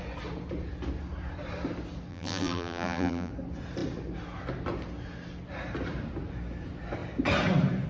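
Scattered thuds and scuffs of bodies dropping to and springing up from a gym floor during burpees and lunges, with a louder thud or exhale near the end, over a low steady hum.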